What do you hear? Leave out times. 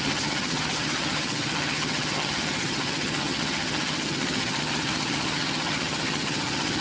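Engine-driven sawmill saw running steadily.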